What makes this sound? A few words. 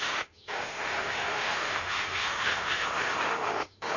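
paint sprayer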